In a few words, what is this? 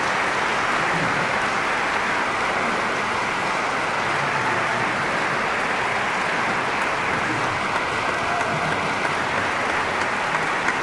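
audience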